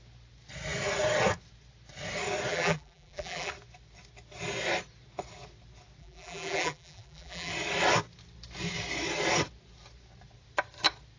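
Small hand squeegee scraped repeatedly across a soaked miniature rug, pushing dirty soapy water off the pile: about eight scraping strokes, roughly one every second and a half, then two brief clicks near the end.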